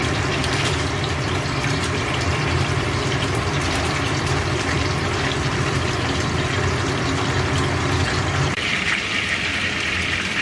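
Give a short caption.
A large fish tail deep-frying in a pan of hot oil, bubbling and sizzling steadily over a steady low hum.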